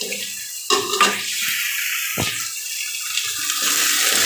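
A metal ladle clinks twice against a pressure cooker as boiled kidney beans are scooped up. Then chopped onions frying in a kadhai sizzle, growing louder near the end as they are stirred toward browning.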